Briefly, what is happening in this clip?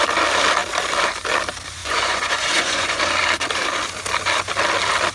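Plastic snow-pusher shovel blade scraping along concrete as it pushes snow.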